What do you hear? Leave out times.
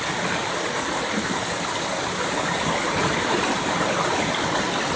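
Mountain stream pouring over a small waterfall and rocky cascade into a pool: a steady rushing of water.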